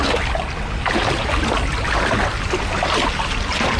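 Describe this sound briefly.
Shallow water sloshing and splashing in short, irregular bursts as people wade through it, over a steady low rumble.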